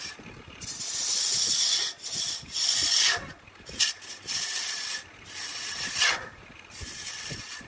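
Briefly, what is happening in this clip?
Woodworking tools working wood in a run of short passes, each with a high whine that slides down in pitch, broken by brief pauses.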